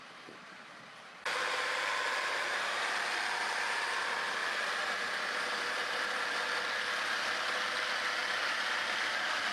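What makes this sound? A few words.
tractor engine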